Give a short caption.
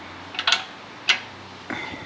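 Scattered sharp metal clicks and clinks from hand tools and radiator fittings being handled and tightened, over a steady low hum.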